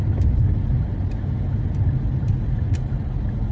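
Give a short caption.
Steady low rumble of a moving car heard from inside the cabin: engine and tyre road noise.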